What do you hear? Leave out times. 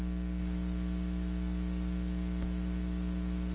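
Steady electrical mains hum with many overtones over a light hiss, with no other sound, from the soundtrack of an old film print.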